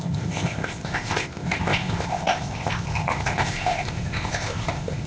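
Pit bulls chewing and crunching raw chicken leg quarters, bone included, with scattered sharp cracks and crunches. A steady low hum runs underneath.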